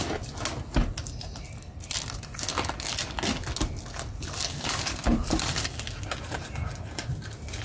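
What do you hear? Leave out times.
Clear plastic shrink-wrap being torn and crinkled off a cardboard trading-card box, with scattered clicks and taps as the box is handled.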